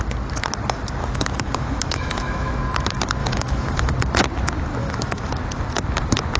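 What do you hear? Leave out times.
Light rain pattering: many irregular, sharp drop ticks over a steady soft hiss.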